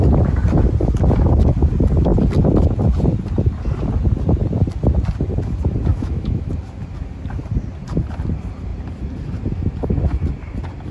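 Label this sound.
wind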